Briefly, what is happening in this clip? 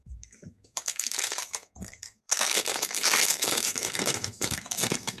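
A Panini Donruss basketball card pack's foil wrapper being torn open and crinkled. A few light clicks come first.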